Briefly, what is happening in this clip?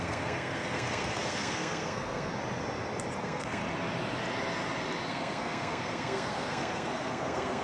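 Jet airliner engines running at a distance across an airport: a steady rushing noise with a faint high whine.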